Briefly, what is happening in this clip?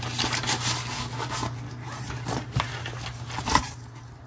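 Paper banknotes and envelopes being handled, rustling quietly, with scattered light clicks and taps. A faint steady hum lies underneath.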